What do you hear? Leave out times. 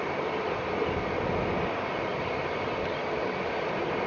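Airbus A400M's four turboprop engines running as the aircraft rolls along the runway.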